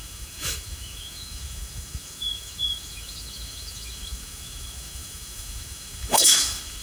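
Golf driver striking a teed ball: one sharp crack about six seconds in, by far the loudest sound.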